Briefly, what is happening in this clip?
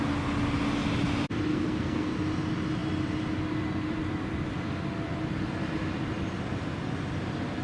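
Heavy diesel machinery running steadily with a low hum: the wheel loader pushing the unloaded sand heap and the gravel ship's grab crane at work.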